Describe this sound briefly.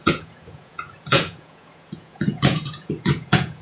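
Hand screwdriver clicking and tapping on small screws as the CPU heatsink on a laptop motherboard is tightened a little at a time. Irregular sharp clicks.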